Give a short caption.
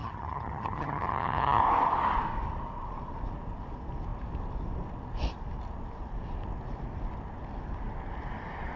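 Wind buffeting the microphone of a chest-mounted GoPro on a moving bicycle, with motor vehicles passing on the road.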